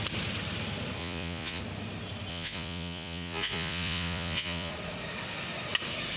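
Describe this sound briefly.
Butcher's cleaver chopping through beef onto a wooden chopping block.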